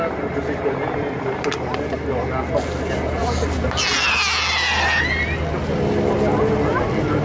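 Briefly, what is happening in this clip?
A propeller-driven light aircraft flies past with its piston engine droning steadily.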